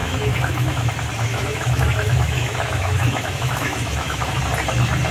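Mathri dough pieces frying in oil on a medium-low flame: a steady soft sizzle with fine crackling, the gentle sound of oil kept deliberately not too hot so the mathri cook slowly and stay crisp.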